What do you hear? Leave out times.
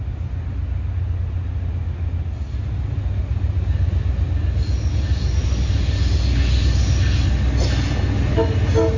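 Amtrak passenger train led by a GE P42DC diesel locomotive approaching and passing close: a low diesel rumble that builds.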